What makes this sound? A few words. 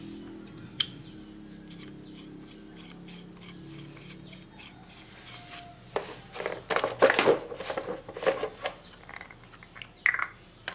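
hand tools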